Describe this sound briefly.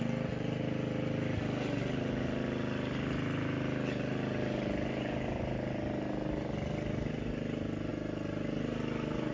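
Walk-behind petrol rotary lawn mower running while cutting grass, its engine note wavering slightly up and down as the load on the blade changes.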